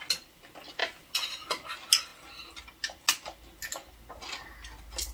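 Kitchen scissors snipping through king crab shell, heard as faint, irregular sharp clicks and snips.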